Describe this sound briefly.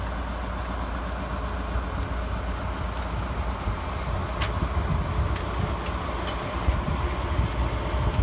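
DE10 diesel-hydraulic locomotive passing slowly while hauling a train.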